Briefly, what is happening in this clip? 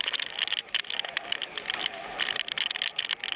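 Mountain bike rattling and clattering over a bumpy dirt singletrack: a dense, irregular run of clicks and knocks from the bike and its gear.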